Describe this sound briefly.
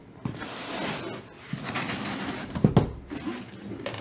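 A cardboard shipping case being opened by hand: irregular scraping and tearing of cardboard and packing tape.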